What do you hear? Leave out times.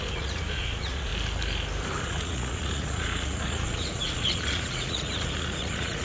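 Outdoor rural ambience: a steady low rumble of wind on the microphone with faint scattered high chirps.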